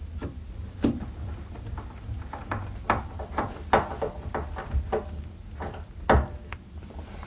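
Phillips screwdriver turning a wood screw up through the dishwasher's mounting bracket into the underside of a wooden countertop: irregular light clicks and ticks, roughly one or two a second, as the screw is driven in by hand.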